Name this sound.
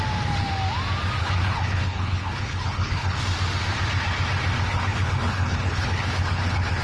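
diesel locomotive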